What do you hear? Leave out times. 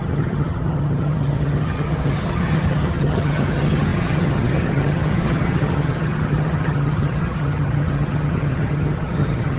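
Marine engine running with a steady low rumble.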